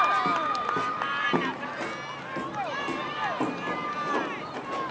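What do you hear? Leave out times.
Spectators at a youth football game shouting and calling out, many voices overlapping.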